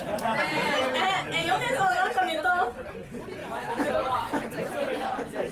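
Indistinct chatter of several people talking at once in a large room.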